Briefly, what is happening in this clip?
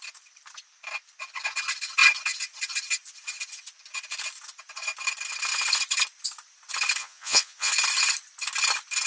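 Japanese pull saw cutting into a thick block of hardwood: a rasping hiss in repeated strokes, broken by short pauses.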